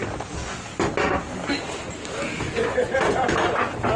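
Sharp metal clanks and clicks of litter and litter-rack hardware being handled: two close together about a second in, then several more near the end, with low voices in between.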